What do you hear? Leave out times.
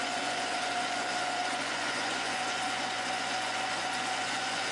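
Cable-yarding yarder's engine running steadily, with a steady high whine running through it.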